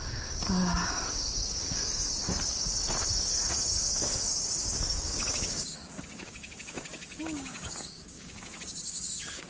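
Insects chirring in a steady, finely pulsing high buzz that drops away about five and a half seconds in, leaving fainter, higher insect calls.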